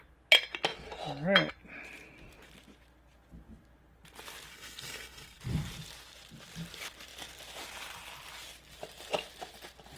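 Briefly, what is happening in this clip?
A clear plastic bag crinkling as it is handled, with scattered clicks and clinks of small items and metal soda cans on a tabletop.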